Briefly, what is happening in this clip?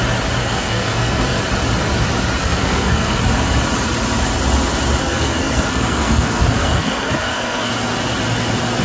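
A 2006 Star SB-16D CNC Swiss-type lathe running a machining cycle: a steady whirring hiss of the spindle and coolant spray, with a faint high steady tone and a few light clicks.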